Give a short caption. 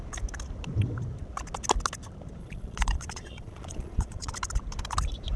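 Steel spoon scraping and clinking irregularly against a small stainless steel bowl as the last of the sweet yogurt is scooped out and eaten, with close eating sounds.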